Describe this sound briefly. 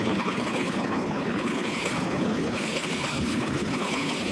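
Steel wheels of a mixed freight train's cars (tank cars, covered hoppers, gondolas, flatcars) rolling past close by: a loud, steady rumble with wheel clatter over the rail.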